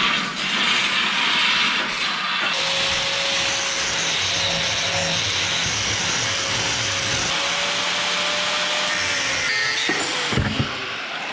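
Angle grinder running and grinding steel, a loud steady grinding noise with a faint whine under it; near the end the pitch falls as the grinder slows.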